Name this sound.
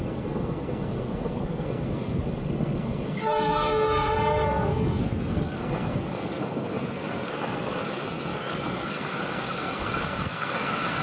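train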